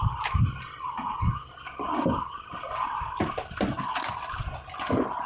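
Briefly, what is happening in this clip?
Sea water lapping and splashing against a small wooden fishing boat, with low wind rumble on the microphone. There are a few sharp knocks.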